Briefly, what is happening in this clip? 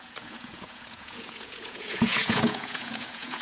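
A few faint clicks.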